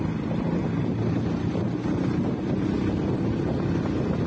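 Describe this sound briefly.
Motorcycle engine pulling up through the gears.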